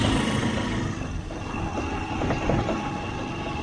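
Motorcycle tricycle's small engine running with steady road rumble, heard from inside its cramped sidecar while riding.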